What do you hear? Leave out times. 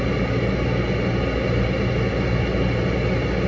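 Steady low hum with a hiss over it, unchanging throughout: constant background noise.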